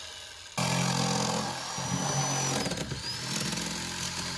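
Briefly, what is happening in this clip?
Corded electric power tool running under load, cutting and scraping rotted plywood core out of a fiberglass boat transom.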